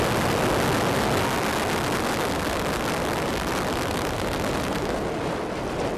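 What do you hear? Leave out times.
Starship Super Heavy booster's 33 Raptor engines at liftoff: a loud, continuous rumble that slowly fades as the rocket climbs away.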